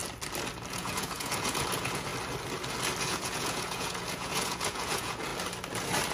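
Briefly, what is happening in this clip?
Dry fusilli pasta rattling in its plastic bag and dropping into a pot of boiling water: a fast, continuous clatter of small clicks.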